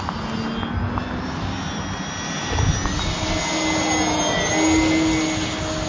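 Electric motor and propeller of a Multiplex AcroMaster Pro RC plane whining in flight. The pitch steps up about three seconds in as the throttle opens, then holds steady.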